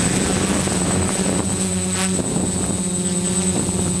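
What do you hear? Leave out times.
DJI F450 quadcopter's brushless motors and propellers, heard close from the onboard camera. The motors spin up with slowly rising pitch.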